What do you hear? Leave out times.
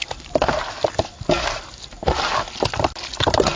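Raw chicken wings being mixed by hand with spice powder on a steel tray: wet squishing and slapping of the meat, with irregular clicks and taps against the tray.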